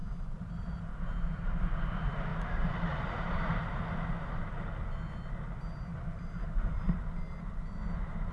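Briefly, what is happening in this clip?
Wind rushing over the camera microphone of a paraglider in flight, a steady low rumble. Over it, a flight variometer gives clusters of short, high beeps at changing pitch, the signal that the glider is climbing in lift.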